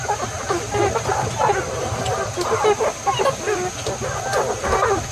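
A flock of chickens clucking, with many short calls overlapping one another.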